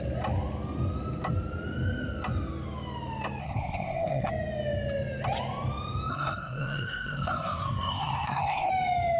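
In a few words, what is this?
siren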